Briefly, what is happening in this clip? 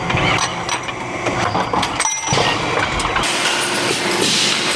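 Automatic rotary cartridge assembly machine running. There is a steady mechanical din of the indexing dial table and press stations, with frequent sharp metallic clicks and clanks over a constant hum.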